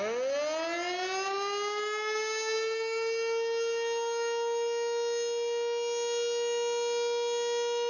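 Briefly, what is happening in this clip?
American Signal T-121 Tempest outdoor warning siren sounding a short alert test.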